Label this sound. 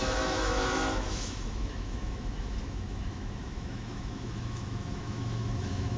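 freight train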